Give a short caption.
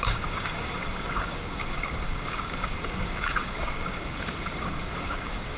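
Small waves lapping and splashing against the hull of a Pungo 140 kayak under way on choppy water, with a handful of sharp knocks against the boat.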